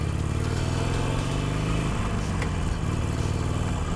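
Harley-Davidson Iron 883 Sportster's air-cooled V-twin pulling away under throttle from the rider's seat, its pitch climbing, breaking about two seconds in, then climbing again, with wind rushing across the microphone.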